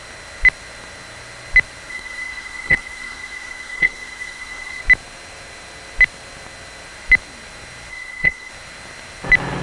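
Underwater acoustic pings, as from a sonar or a torpedo's locating pinger: nine short, high tones, one about every second, evenly spaced.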